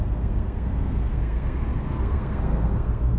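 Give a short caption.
Road traffic under a steady low rumble.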